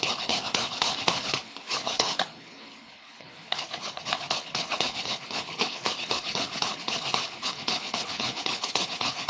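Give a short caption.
Raw potato being grated on a flat stainless-steel hand grater, rapid rasping strokes one after another.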